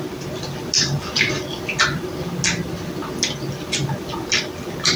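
A dry, stale croissant crackling faintly as it is spread with a knife and eaten: about ten sharp, irregular clicks over a few seconds.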